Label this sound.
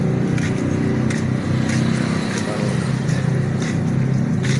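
truck engine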